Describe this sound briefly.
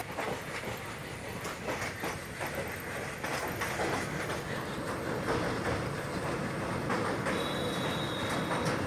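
Indian Railways train running over the old iron Yamuna rail bridge: a steady loud rumble with the clatter of wheels over rail joints.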